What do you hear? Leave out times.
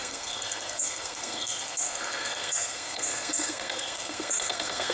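Outdoor ambience: insects chirping in short high-pitched pulses, with a few falling bird whistles.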